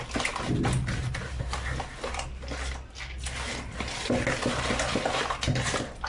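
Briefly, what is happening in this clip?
Beaten eggs and icing sugar being mixed by hand in a large bowl: fingers working through the runny mixture, with many short irregular clicks and taps against the bowl.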